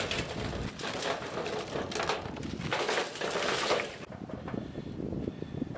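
Charcoal briquettes poured from a paper bag, clattering and rattling as they tumble onto a heap on top of and around a galvanized metal trash can. The pouring stops a little after four seconds in.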